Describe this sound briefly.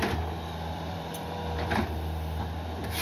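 Skid steer engine running steadily while its grapple saw attachment handles a log, with a few knocks.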